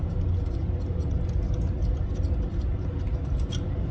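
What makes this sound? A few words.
parts handling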